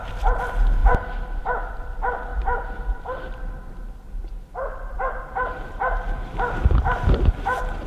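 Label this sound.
dog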